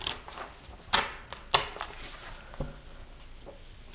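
Paper being handled: a notebook and loose sheets of lined paper rustling, with a few small clicks and two sharp papery snaps, the first a little over a second in and the second about half a second later.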